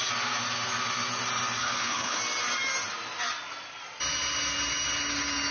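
Handheld circular saw running and cutting through a sheet of board; the saw winds down about three and a half seconds in. Then a cordless drill runs steadily.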